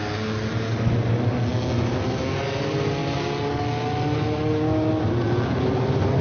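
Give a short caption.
Honda Civic Type-R race car's four-cylinder engine accelerating through the gears. It revs up several times.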